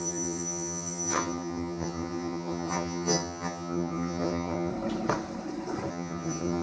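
TIG welding arc from a 200P AC/DC inverter welder fusion-tacking 316 stainless steel, heard as a faint, thin, high-pitched whine of several steady tones that stops with a click about a second in. After that there is only a low steady hum and a few small clicks.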